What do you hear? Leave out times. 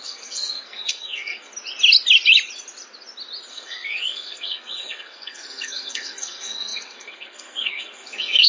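Mourning warbler singing in short bursts of fast, rolling repeated notes.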